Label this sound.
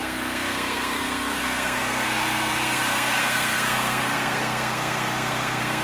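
generator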